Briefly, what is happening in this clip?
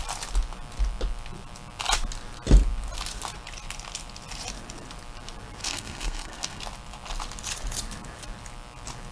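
Foil trading-card pack wrapper being torn open and crinkled in gloved hands.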